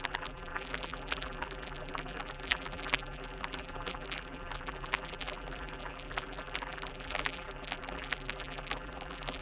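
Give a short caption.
Steady rain falling: a dense, even hiss with many small louder drop ticks scattered through it.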